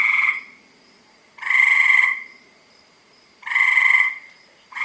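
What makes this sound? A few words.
tree frog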